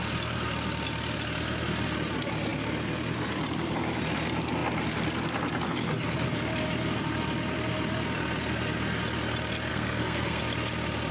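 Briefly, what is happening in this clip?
Tractor engine running steadily, heard from the driver's seat.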